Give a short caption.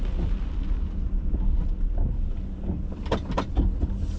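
Outdoor rumble of heavy rain, wind on the microphone and car traffic at a gas station forecourt, steady throughout, with a few scattered sharp taps.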